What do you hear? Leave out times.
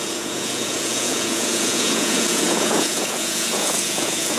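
CN freight train passing.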